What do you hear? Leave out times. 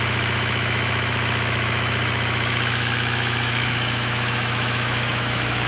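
John Deere 4024 four-cylinder diesel engine of a 30 kW generator set running steadily at governed speed for 60 Hz output.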